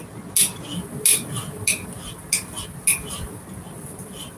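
Sharp metallic clicks from the mechanism of a Singer sewing machine being worked by hand. There are five loud clicks about two-thirds of a second apart, with fainter ticks between and after them.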